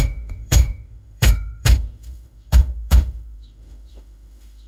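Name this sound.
steering wheel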